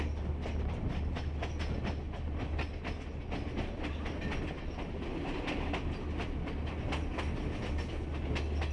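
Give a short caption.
Passenger train running along the track, heard from beside the moving carriage: a steady low rumble with a constant rapid clatter of wheels over the rails.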